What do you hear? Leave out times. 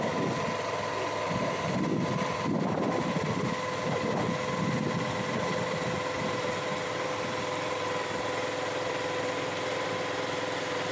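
Engine of a tracked bulb-planting machine running steadily with a constant hum.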